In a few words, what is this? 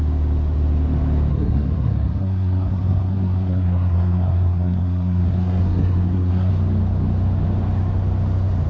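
motor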